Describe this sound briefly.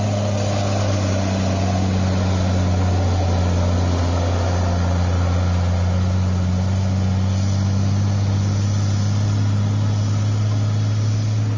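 Diesel engines of heavily loaded trucks working hard up a steep climb, loud and steady.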